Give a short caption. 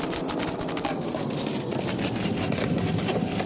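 Metallic foil wrapping sheet crinkling and rustling in many small crackles as it is folded around a styrofoam tray base and cut with scissors.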